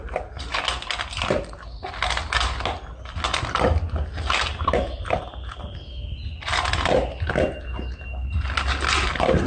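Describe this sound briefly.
A dog chewing dry kibble: many irregular, crisp crunches as it bites down on the pieces.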